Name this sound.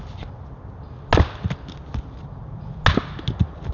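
axe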